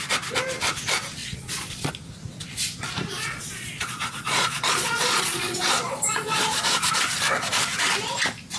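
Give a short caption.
A broad knife blade scraping and shaving the fibrous husk off a coconut, a quick, uneven series of short rasping strokes.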